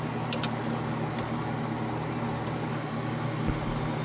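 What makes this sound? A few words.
ratchet wrench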